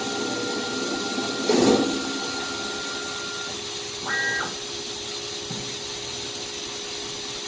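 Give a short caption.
CNC-converted metal lathe running and cutting a pulley blank. The spindle hums steadily.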